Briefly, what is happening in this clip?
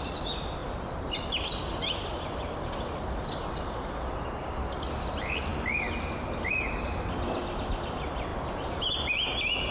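Forest birds singing.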